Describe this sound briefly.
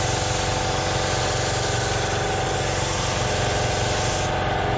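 Paint spray gun hissing as it lays down clear coat in passes.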